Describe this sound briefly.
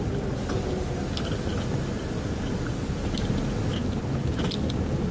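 Model railway freight train of Lowmac wagons rolling along the track: a steady low rumble of small wheels on rail, with three sharp clicks.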